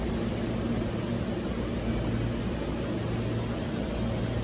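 Red Meitetsu electric train standing at the platform with its doors open, its onboard equipment giving a steady low hum.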